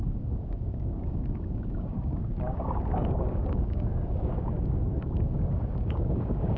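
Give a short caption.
Steady rush of wind on the microphone and choppy sea around a small open boat in heavy rain, with scattered light ticks all through.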